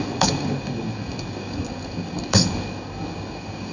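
Two sharp clicks at a computer, about two seconds apart, the second the louder, with a few faint ticks between them.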